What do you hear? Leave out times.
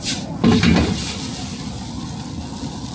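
Chow mein sizzling in a steel wok over a gas burner while a metal ladle stirs and scrapes through the noodles.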